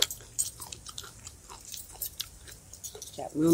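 A person chewing a mouthful of papaya salad close to the microphone: faint, scattered small wet clicks and crunches. Speech begins near the end.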